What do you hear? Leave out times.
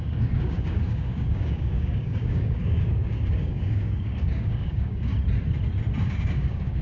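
Freight cars of a mixed freight train rolling past close by: steel wheels running on rail in a steady low rumble.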